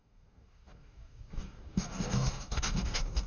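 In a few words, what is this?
scraping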